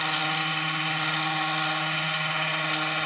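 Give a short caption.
Hedge trimmer's small engine running steadily at speed while cutting shrubs.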